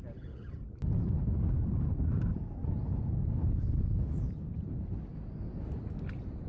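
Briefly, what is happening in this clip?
Wind buffeting the microphone.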